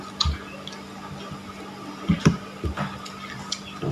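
Light, irregular clicks and taps from apple pieces being handled on a plate, over a faint steady hum.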